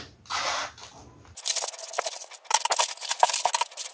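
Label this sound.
paper bag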